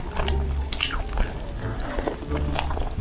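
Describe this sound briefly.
Close-miked eating: biting into curried chicken drumsticks and rice and chewing, with many short sharp clicks over a low steady hum.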